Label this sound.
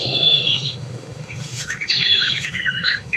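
animal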